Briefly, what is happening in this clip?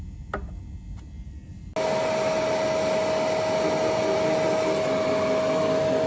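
Vacuum cleaner motor running steadily, sucking air through a homemade vacuum-forming box to pull a softened plastic sheet down over a clay master.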